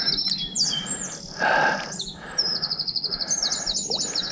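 Several songbirds singing over one another in rapid runs of repeated high notes and trills. A short burst of noise comes in under them about one and a half seconds in.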